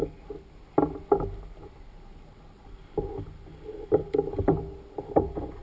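Irregular knocks and clatters of fishing gear against a plastic kayak as a line snagged on kelp is reeled in and the kelp pulled off by hand.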